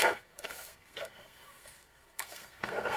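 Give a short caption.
A Tonic Studios paper trimmer cutting a strip off a cardstock panel.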